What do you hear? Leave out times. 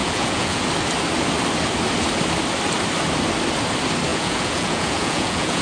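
The River Conwy rushing through rocky rapids in a narrow gorge: a steady, unbroken roar of whitewater.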